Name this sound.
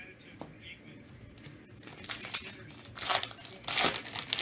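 card wrapper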